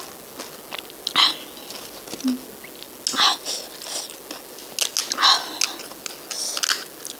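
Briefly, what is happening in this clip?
Close-up eating sounds of crisp fried panipuri shells: a series of separate crunches and crackles as they are chewed, with sharp cracks as a hollow puri shell is pressed open with the thumbs.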